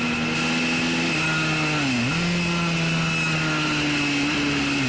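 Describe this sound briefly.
Pit bike's small single-cylinder engine running hard on a track, its pitch climbing and falling with the throttle through the corners, with several sudden drops in pitch along the way. A steady high whine sits over it.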